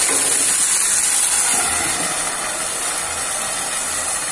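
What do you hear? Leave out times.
Dosa batter sizzling on a hot tawa, a steady hiss.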